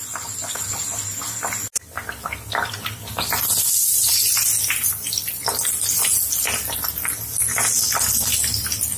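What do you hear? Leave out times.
Jaggery-dough tikkiyan deep-frying in hot oil in a wok.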